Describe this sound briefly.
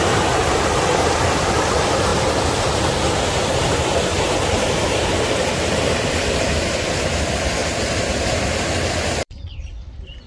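Steady, loud rush of white water pouring through a watermill's sluice beneath a wooden water wheel.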